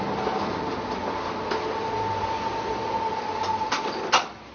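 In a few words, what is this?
machine hum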